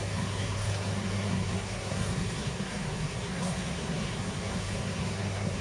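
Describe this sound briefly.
Kubota M7171 Premium KVT tractor's 6.1-litre diesel engine running steadily under load, pulling a reversible plough through stubble.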